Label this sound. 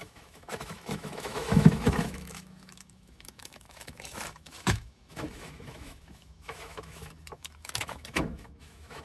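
paper bag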